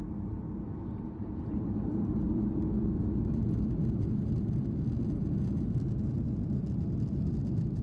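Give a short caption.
Jet engines of a Ryanair Boeing 737 heard from inside the cabin as the airliner rolls on the ground.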